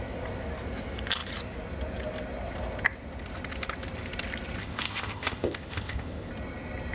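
A cat eating wet food from a metal dish close by: irregular wet clicks and smacks of chewing and licking over a steady low rumble.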